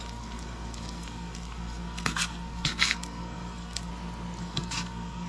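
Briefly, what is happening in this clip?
A spoon stirring and scraping food in a dish, knocking against its sides: a few scattered knocks.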